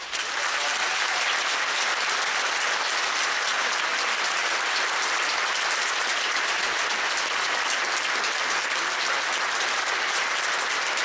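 Audience applauding: a few scattered claps at first, swelling within about a second into full, steady applause.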